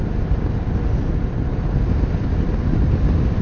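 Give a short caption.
Motorcycle riding along, heard from a rider-worn microphone: a steady low rumble of wind buffeting and engine noise.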